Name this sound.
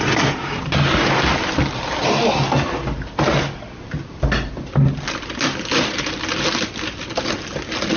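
plastic packaging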